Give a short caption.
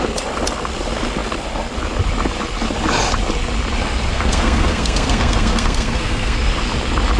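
Riding noise from an electric mountain bike on a rough trail, heard from a chest-mounted camera: a continuous low rumble with scattered rattles and clicks.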